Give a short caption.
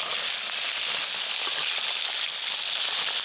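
Pieces of snakehead (shol) fish sizzling in hot oil in a metal wok, turned with a metal spatula.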